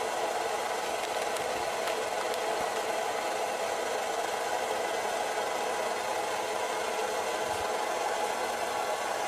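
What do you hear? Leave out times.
Optimus 8R petrol backpacking stove burning steadily at a low setting, its valve only slightly cracked open, giving a constant even rushing noise from the burner and flame spreader.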